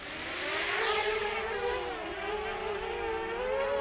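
Small quadcopter drone's propellers spinning up as it lifts off, a whine that rises over the first second and then holds as a steady buzz whose pitch wavers gently.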